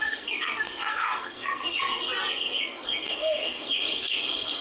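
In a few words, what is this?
chicken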